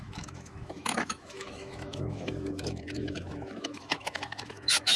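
Milwaukee M12 cordless ratchet running in short bursts near the end, a buzzing motor whine with a high tone. Faint cooing and light handling noise underneath before it.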